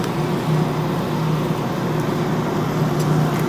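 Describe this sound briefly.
Steady low machinery hum, like a kitchen's ventilation or refrigeration running, with a few faint clicks.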